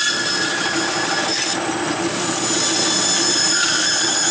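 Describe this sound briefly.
Bandsaw running steadily, its half-inch blade cutting a series of short, parallel relief cuts into a softwood block. The machine's steady hum carries throughout, with a few brief dips in loudness between cuts.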